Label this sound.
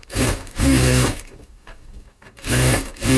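sewing machine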